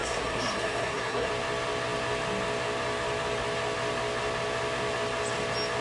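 Steady hum and hiss of running fans, with a few steady tones held throughout and no change.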